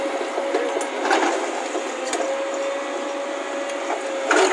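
Crawler excavator at work, running with a steady whine, with scattered knocks and a louder clatter near the end.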